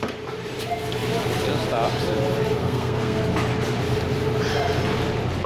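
Checkout-lane background: a steady low machine hum under faint voices of other people nearby.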